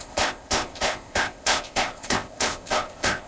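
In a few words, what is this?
power hammer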